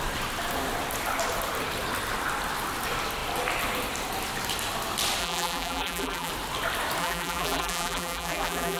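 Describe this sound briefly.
Water drops falling and dripping into pools in a cave: a continuous patter of drips. A few louder drips stand out, some with a short ringing pitch.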